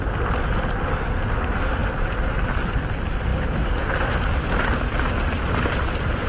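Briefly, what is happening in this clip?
Wind rushing over a helmet-mounted camera's microphone with a deep, steady buffeting, mixed with mountain bike tyres rumbling over dirt singletrack on a fast descent.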